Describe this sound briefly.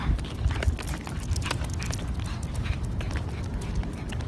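Footsteps and light taps on pavement while walking a dog on a leash.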